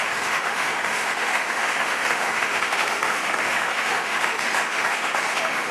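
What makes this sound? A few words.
applause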